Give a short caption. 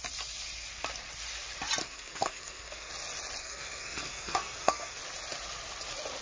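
Onions and spice paste sizzling in hot oil in a black iron kadai, with a metal spatula scraping and clicking against the pan as it is stirred.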